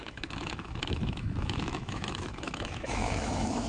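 Small plastic wheels of a toddler's toy trolley case and the wheels of a full-size suitcase rolling and rattling over rough pavement, a steady clattering rumble that grows louder about three seconds in.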